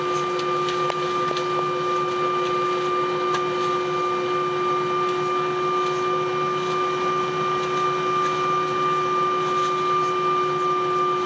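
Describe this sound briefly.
Airbus A321 cabin noise while taxiing: the jet engines at idle give a steady, high-pitched whine of several held tones over a constant rush of air, with a few faint rattles.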